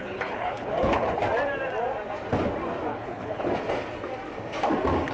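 Bowling alley din: crowd chatter and voices, with several sudden knocks and thuds of bowling balls and pins on the lanes.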